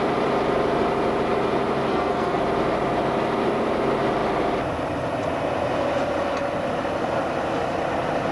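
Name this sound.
truck engine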